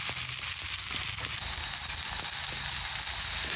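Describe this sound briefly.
Onion, garlic and crushed chilli frying in hot oil in a pan, a steady sizzle.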